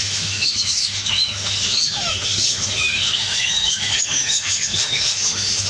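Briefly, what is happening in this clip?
Dense, continuous chatter of many caged birds: high chirps and squeals overlapping without pause.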